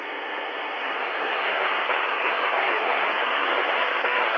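Steady static hiss, like an untuned TV or radio, swelling up over the first couple of seconds and then holding level.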